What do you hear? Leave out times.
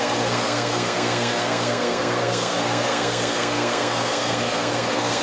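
Electric bench buffer running a new stitched cotton buffing wheel.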